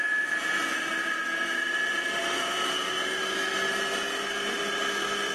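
Electric motor run by a Powtran variable-frequency drive, speeding up as the drive frequency is raised from about 66 Hz to 103 Hz: a steady whine of several tones that slowly rise in pitch.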